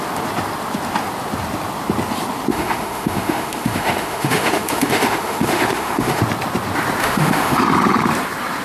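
A ridden horse's hoofbeats on a sand arena, an uneven run of soft knocks as it trots and then eases off. About seven and a half seconds in there is one short, louder snort from the horse.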